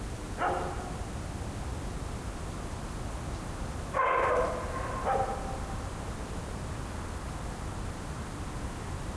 night-cat-fight
Tonight, about 0:30 GMT+2 while recording in the middle of the woods (only 2 houses around) 2 dogs were harassing some cat.
The cat is alive and safe right now (9 hours since recording have passed)
Recorder: h1n + windshield.
cat, night, dog, woods